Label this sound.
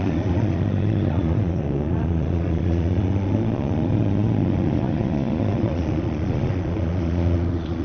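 bus engine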